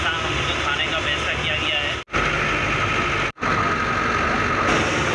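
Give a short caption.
Engine and road noise of a moving bus heard from inside the cabin, a steady low rumble.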